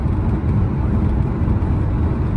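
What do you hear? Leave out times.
Cabin noise inside a camper van cruising on a motorway: a steady low rumble of engine and tyres on the road.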